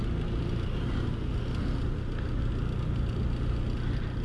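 Motorcycle engine running at a steady cruising speed, with wind and road noise over the rider's camera microphone.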